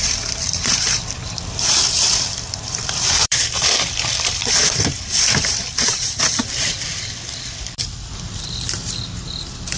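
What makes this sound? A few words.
plant rustling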